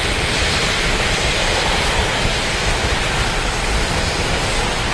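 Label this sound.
outdoor ambience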